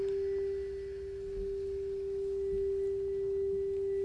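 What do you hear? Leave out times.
Quartz crystal singing bowl sung with a wand at its rim, holding one pure, steady tone with a faint higher overtone.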